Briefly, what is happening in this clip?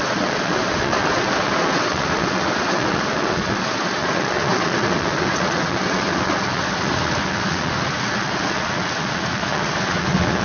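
Steady rain in a thunderstorm.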